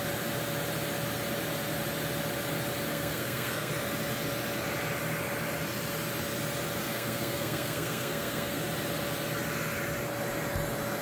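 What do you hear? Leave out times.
Steady drone of an electric air-blowing motor.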